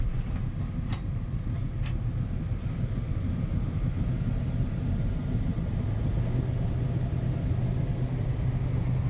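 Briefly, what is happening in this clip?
Gleaner M2 combine running at work under load, heard from the operator's cab, while its unloading auger pours soybeans into a gravity wagon.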